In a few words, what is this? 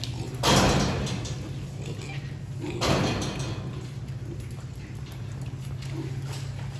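bang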